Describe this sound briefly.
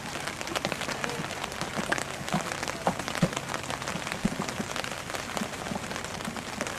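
Steady rain pattering on an umbrella close to the microphone, a dense spread of small drop ticks.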